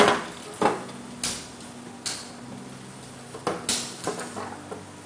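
Dishes and utensils being handled on a kitchen counter: a string of separate clinks and knocks, the loudest about a quarter of a second in and a quick cluster near the end. A faint steady low hum runs underneath.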